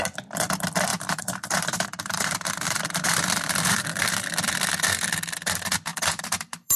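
Steel marbles rolling and clattering down a plywood ramp into a 3D-printed plastic marble divider, a dense rattle of clicks over a low rolling rumble as they fill its channels. Near the end, a sharp strike followed by a single ringing tone that holds and slowly fades.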